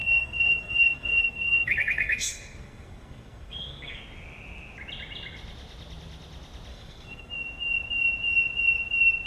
Mauerweg / Heidekampweg, Berlin, Deutschland - nightingales
Berlin, Mauerweg, two nightingales singing, S-Bahn trains passing-by occasionally, this recording is closer to the second nightingale
(SD702, AT BP4025)